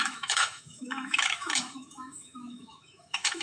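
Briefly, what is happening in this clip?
Kitchen scissors snipping abalone slices.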